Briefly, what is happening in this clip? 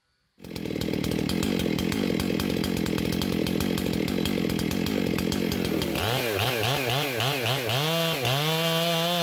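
Stihl MS 651 two-stroke chainsaw with a long 75 cm bar, cutting through a log at full throttle.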